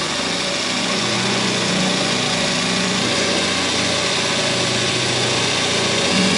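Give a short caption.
Cordless drill running steadily as it bores a larger hole through the thin sheet-metal side of a pickup bed, the motor's pitch shifting slightly with load.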